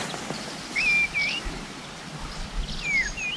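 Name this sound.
bird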